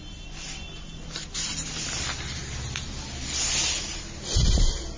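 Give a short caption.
Paper rustling as a page of a printed booklet is turned and pressed flat.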